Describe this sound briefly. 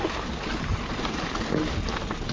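Mountain bike riding down a wet, muddy forest trail.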